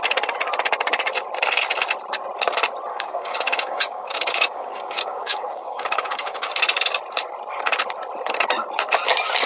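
Paintbrush scrubbing and dabbing on watercolour paper, a run of scratchy clicks and scrapes that grows busier near the end as the paper is handled.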